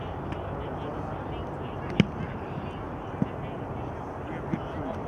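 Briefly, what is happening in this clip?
Outdoor football-practice ambience.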